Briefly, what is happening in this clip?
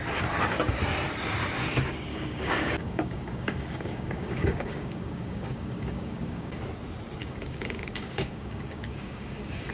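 Handling and opening the cardboard box of a Logitech K380 keyboard: scattered taps and knocks of cardboard on the desk, with sliding scrapes and the rustle of the plastic sleeve as the keyboard comes out.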